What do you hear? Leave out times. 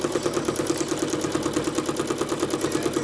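Janome Skyline S9 computerized sewing machine stitching steadily at speed, the needle going in a fast, even rhythm.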